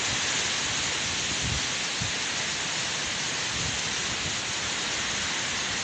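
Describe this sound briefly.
Typhoon wind and rain: a steady rushing hiss.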